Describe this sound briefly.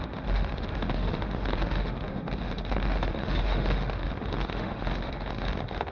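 Wind buffeting the microphone while cycling: a steady, loud rumble without a break, swelling a little in places.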